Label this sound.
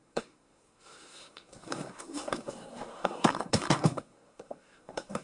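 handling noise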